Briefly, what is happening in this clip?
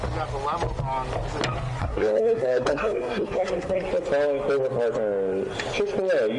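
Indistinct voices of people calling and chattering at the ballfield, none close enough to make out words.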